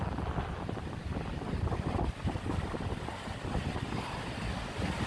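Gusty wind buffeting the microphone over the wash of surf breaking onto a sandy beach, with one stronger gust about two seconds in.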